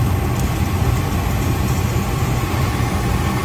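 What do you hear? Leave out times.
Steady low mechanical hum.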